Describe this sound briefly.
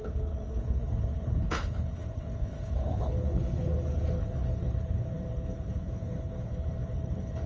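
Bombardier TRAXX BR186 electric locomotive moving off under power.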